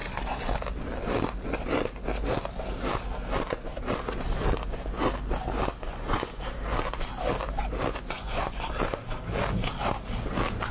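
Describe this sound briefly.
Close-miked crunching and chewing of mouthfuls of crushed freezer ice, mixed with a metal spoon scraping and scooping through the ice in a metal bowl: a dense, continuous run of crisp crackles.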